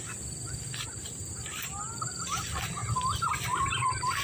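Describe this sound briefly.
Rustling and footsteps through tall grass and brush, with birds chirping in the background in short, wavering calls and a thin, steady high insect tone.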